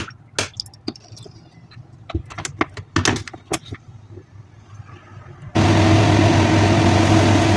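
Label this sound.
deep frying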